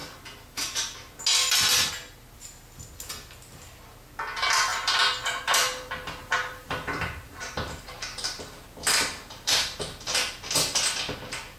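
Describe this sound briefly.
Hand socket wrench ratcheting a bolt up into the ceiling.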